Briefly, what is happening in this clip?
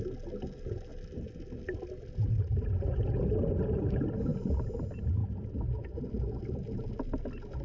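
Underwater noise picked up by a submerged camera along a ship's hull.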